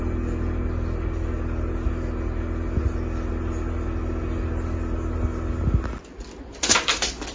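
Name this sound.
hum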